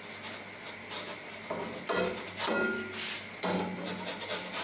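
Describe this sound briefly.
Spatula scraping and knocking against a frying pan as pancakes are turned.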